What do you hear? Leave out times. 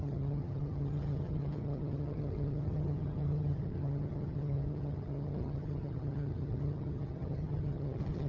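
Interior of a New Flyer Xcelsior XDE40 diesel-electric hybrid transit bus under way: a steady drivetrain hum and road noise, with a low drone that swells and fades as the bus changes speed, and occasional light rattles.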